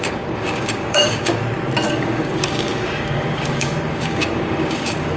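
Steel spoon mashing hot cooked rice in a glass bowl: scattered soft clinks and taps of the spoon against the glass, the sharpest about a second in.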